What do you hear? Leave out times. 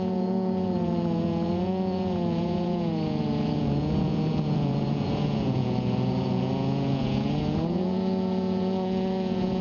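DJI F450 quadcopter's four brushless motors and propellers whining, heard close from the onboard camera.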